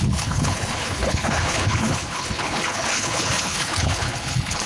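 Wind noise on the microphone with faint, irregular splashing from a swimmer's arm strokes in open water.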